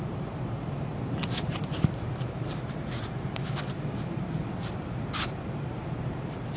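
Steady low background hum, with scattered faint clicks and rustles and a single sharp thump about two seconds in.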